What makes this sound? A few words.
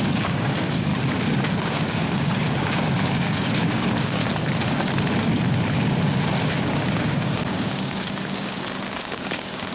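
rumble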